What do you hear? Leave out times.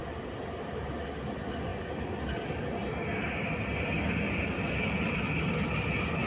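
ET42 twin-section electric locomotive hauling a freight train, rolling closer and growing steadily louder.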